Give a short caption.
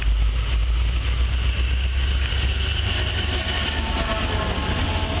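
Commuter train's silver passenger coaches passing close by, with a steady rumble and rattle of wheels on rail.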